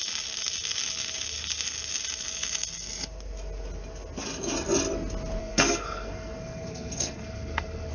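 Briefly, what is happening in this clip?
Stick (arc) welding with a coated electrode rod.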